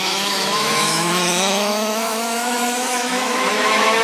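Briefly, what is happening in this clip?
Several fifth-scale petrol RC cars racing together, their small two-stroke engines making many overlapping notes that rise and fall over and over as the throttles open and ease off.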